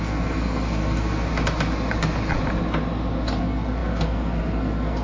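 Scattered light clicks and taps from a small ratchet and screws being worked by hand behind a car's grille insert, over a steady low hum.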